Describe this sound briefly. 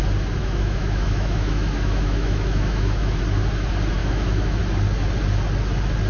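Chao Phraya Express boat's diesel engine running steadily underway: a loud, even low drone with a hum, mixed with the rush of water and wind.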